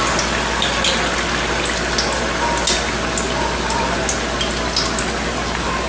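Cream-coated hake fillets deep-frying in hot oil in an aluminium pan, sizzling steadily with scattered crackles and pops. There is a sharp pop about three seconds in, and a louder rush of sizzling near the end as another piece is lowered into the oil with tongs.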